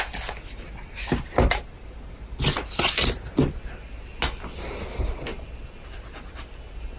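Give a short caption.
Paper handling on a wooden desk.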